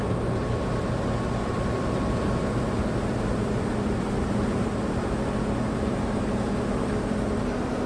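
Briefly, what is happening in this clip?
Claas Trion 720 combine harvester, its 367 hp Cummins engine and threshing gear running steadily while cutting winter barley: a continuous drone with several held tones.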